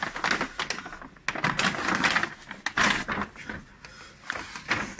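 Black plastic bag rustling and crinkling as it is handled and its handles are hooked onto a steel coil spring, with irregular clicks and taps.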